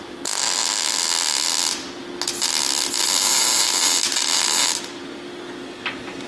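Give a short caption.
Kemppi MIG welder arc crackling as it stitches thin sheet-steel gutter.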